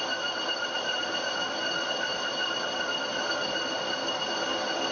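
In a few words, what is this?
lathe cutting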